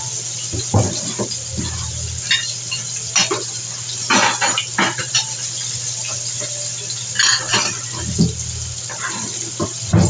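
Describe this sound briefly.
Chicken pieces frying in oil in a wok, a steady sizzle throughout.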